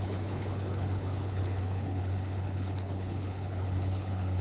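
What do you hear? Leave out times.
Kubota DC-70 combine harvester's diesel engine running steadily under load while it cuts and threshes rice, a continuous low drone that grows slightly louder.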